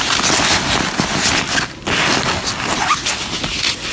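Rustling and crinkling of a nylon parachute-fabric tote bag being handled and turned over, with a sharp click about two and a half seconds in.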